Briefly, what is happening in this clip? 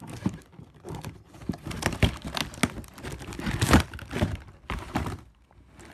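Clear plastic packing tape being peeled and torn off a cardboard box, with the cardboard flaps and plastic crinkling and rustling under the hands; irregular crackles and scrapes with a few short pauses.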